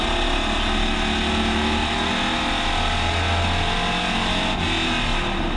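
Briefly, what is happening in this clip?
Hobby stock race car's engine heard from inside the car, running hard at race pace.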